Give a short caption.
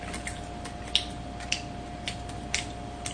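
Crisp snacks crunching as they are chewed close to the microphone.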